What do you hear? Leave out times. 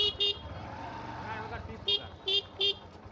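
A vehicle horn honking in groups of quick short beeps.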